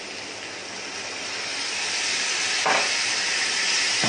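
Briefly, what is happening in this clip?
Onion, tomato and capsicum masala sizzling in butter in a hot pan.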